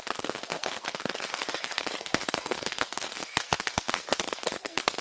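Ground fountain firework spraying sparks, giving off a dense, rapid crackle of small sharp pops.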